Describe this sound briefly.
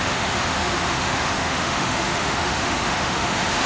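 Steady engine noise from fire apparatus at work, with a hiss over it, as hose streams play on the wreck.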